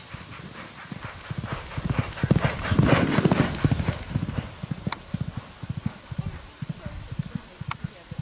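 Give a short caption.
Racehorse's hoofbeats as it canters up a soft sand gallop.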